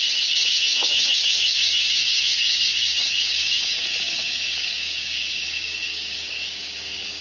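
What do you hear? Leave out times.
Insects buzzing in chorus: a steady, high-pitched buzz made of very fast pulses.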